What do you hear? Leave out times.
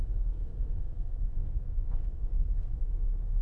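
Steady low rumble of a vehicle driving along a paved country road, heard from on board.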